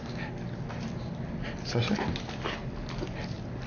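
A dog panting softly, mouth open, while it waits for food; a voice calls a dog's name about two seconds in.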